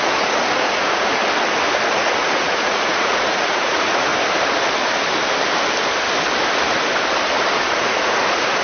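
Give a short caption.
Fast river water rushing over rocks in whitewater riffles, a steady, loud rush.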